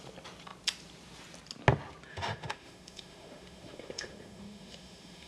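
Someone drinking from an aluminium soda can: a sharp knock about one and a half seconds in, then a few gulps and small wet clicks.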